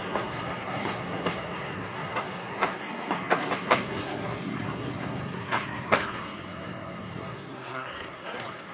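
Railway carriages rolling past behind a steam locomotive, their wheels clicking over rail joints in an irregular clickety-clack, with a low hum midway through. The sound fades near the end as the train draws away.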